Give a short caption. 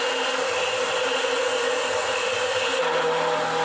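Converted PM25MV CNC milling machine facing an aluminum block with a Tormach 38 mm (1.5-inch) four-flute face mill turning at 2500 RPM: a steady whirring cutting noise with a constant hum. Lower tones come and go as the cutter moves across the part.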